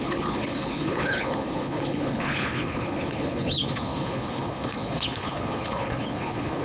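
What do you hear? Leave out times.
Horse's hoofbeats on the dirt footing of a dressage arena.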